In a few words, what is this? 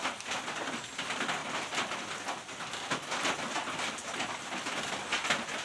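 rain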